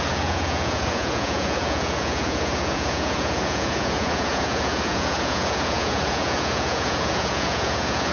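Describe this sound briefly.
Mountain river rushing over rocky rapids, a steady, loud, even roar of white water.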